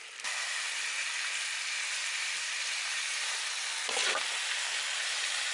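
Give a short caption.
Duck pieces sizzling in a steel wok.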